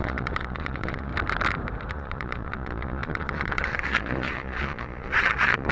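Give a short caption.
Steady low rumble and rush of travel along a street, heard on a moving camera's microphone.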